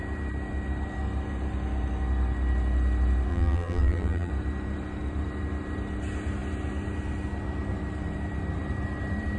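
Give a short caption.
Steady drone of heavy industrial machinery running.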